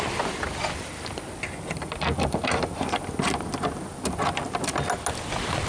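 Metal latches on a hard-shell rooftop tent being unclipped by hand: a run of irregular clicks and clacks, loudest and closest together in the middle.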